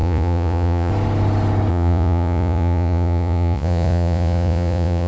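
Tour boat's engine running steadily, a loud low drone with a constant pitch, broken only by a momentary dropout about three and a half seconds in.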